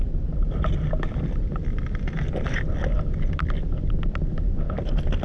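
Footsteps on wet stones and broken brick and pottery shards, giving irregular clicks and clacks, over a steady low rumble of wind on the microphone.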